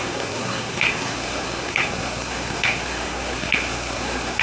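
A man snapping his fingers slowly and steadily, about once a second, six faint sharp snaps in a row.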